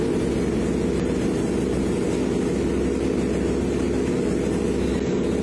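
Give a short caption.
Yamaha RX100's two-stroke single-cylinder engine running on a motorcycle chassis dyno with an aftermarket Allied CDI fitted, in a power test. It runs loud and steady.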